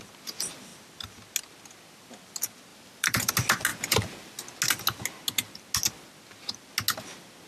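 Typing on a computer keyboard: faint keystrokes in short irregular runs, most dense from about three seconds in.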